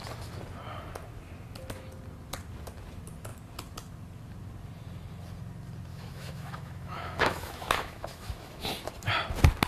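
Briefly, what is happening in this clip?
Soft rustling of paper sheets and scattered clicks of laptop keys.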